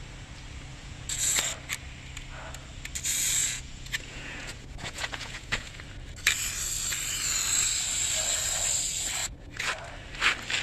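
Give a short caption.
WD-40 aerosol can spraying through its straw in four hissing bursts: two short ones.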